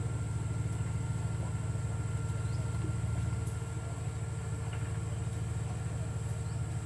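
Off-road 4x4 vehicle's engine running steadily, with an even low rumble and no revving.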